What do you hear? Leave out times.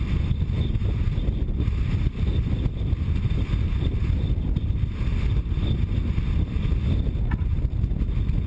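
Strong wind buffeting the microphone.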